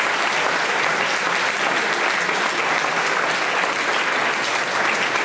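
Loud, steady applause from a large audience, many people clapping at once.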